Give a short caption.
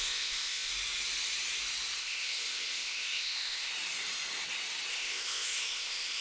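Airbrush spraying white paint.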